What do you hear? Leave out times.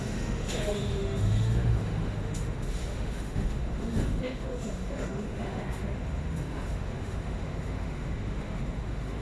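Eyebrow threading: a twisted cotton thread rolled across the brow, giving faint, irregular snaps as hairs are plucked. Under it runs a steady low rumble, with faint voices in the background.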